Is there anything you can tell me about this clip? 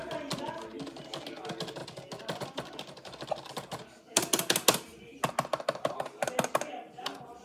Sound effects > Other
Don't mind the background noises this house has more than 1 person anyways keyboard pressing noise and keyboard sounds from Logitech well i forgot the model but it says K400r on the back